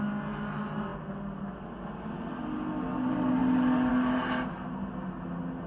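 Race car engines running past on the circuit, the engine note swelling to its loudest about three and a half seconds in and then fading.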